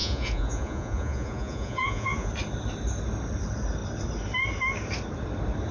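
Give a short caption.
Domestic cat giving short, high chirping meows.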